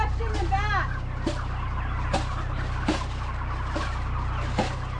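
Flock of white broiler chickens clucking and calling, with a run of bending calls in the first second. Short sharp clicks or knocks come about once a second, over a steady low hum.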